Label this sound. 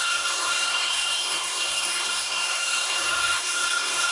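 milling motor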